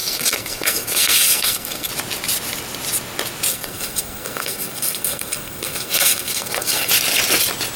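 Paper strips rustling and crinkling as they are handled and bent in the hands, in bursts near the start and end, with a few sharp clicks in between.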